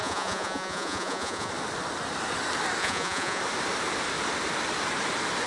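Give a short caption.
Water rushing over a low concrete weir: a steady, unbroken rushing hiss of white water spilling down the spillway.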